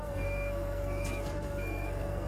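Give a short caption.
Skid-steer loader's engine running.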